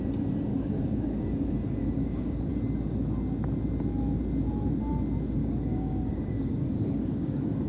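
Steady engine and airflow noise of an airliner in flight, heard from inside the passenger cabin, deep and even, with a thin steady high tone above it.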